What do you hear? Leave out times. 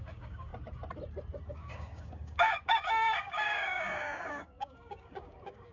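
Gamefowl roosters crowing.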